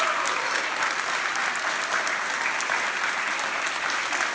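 Wedding guests applauding: steady clapping from many hands that holds at one level.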